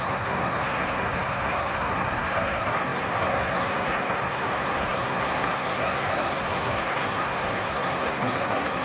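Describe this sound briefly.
Ford 7840 tractor's six-cylinder diesel engine running steadily under load, powering a Vicon MP800 big square baler through the PTO, with the baler's mechanism working as it picks up and packs straw.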